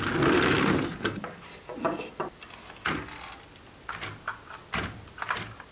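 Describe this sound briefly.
Toy remote-controlled car's small electric motor whirring in short bursts, among clicks and knocks on a tabletop.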